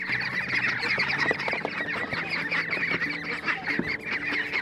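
A group of ducklings calling together in a dense, continuous chorus of short high-pitched peeps and squeaky honks, with a couple of brief knocks mixed in.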